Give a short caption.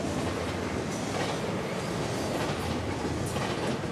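Double-stack intermodal container train's well cars rolling past close by: a steady, loud rush of steel wheels on rail with frequent clicks as the wheel sets pass.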